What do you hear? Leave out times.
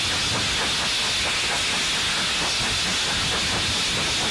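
Steam-hauled passenger train running along the line, heard from an open carriage window: a loud, steady rushing hiss of air and steam over the train's running noise.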